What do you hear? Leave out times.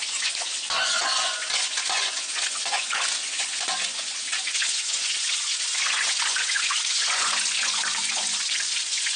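Steady hiss of food cooking in a hot metal pot.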